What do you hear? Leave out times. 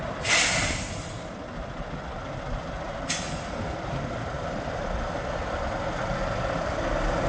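Diesel engine of a 2013 Kenworth T800 tractor truck running steadily.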